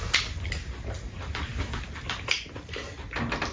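Mouth sounds of people eating fried rice, wet chewing and lip-smacking, mixed with spoons clicking and scraping against the bowls in irregular short ticks, over a low steady rumble.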